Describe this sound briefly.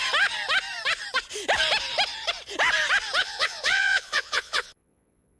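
Exaggerated comic wailing from a high-pitched voice, a run of cries that swoop up and down and sound partly like laughter.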